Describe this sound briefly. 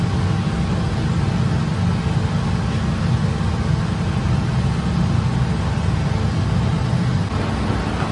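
Bakery conveyor oven running: a steady low rumble with a faint motor hum from the oven and its mesh conveyor belt.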